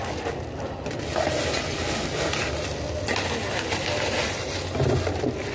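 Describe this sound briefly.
Clear plastic wrapping crinkling and rustling as silicone spatulas are pulled out of a cardboard box and handled, with many small sharp clicks and crackles throughout.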